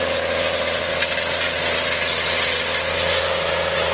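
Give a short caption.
New Holland tractor engine running steadily under load while pulling a seed drill through dry soil, with a constant hum and dense noise.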